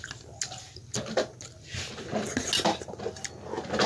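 Metal spoon clinking and scraping against a stainless-steel bowl: scattered light clicks and knocks, the loudest a little under three seconds in.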